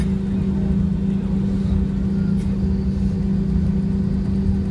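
Cabin noise of an Airbus A320-214 with CFM56-5B engines, rolling slowly on the ground: a steady low hum with rumble beneath, heard from inside the cabin. Two faint ticks come about a fifth of a second in and about two and a half seconds in.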